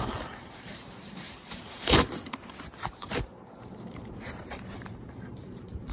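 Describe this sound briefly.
Paper towel and newspaper rustling and crinkling as a toy is unwrapped by hand, with a few sharp knocks against the countertop.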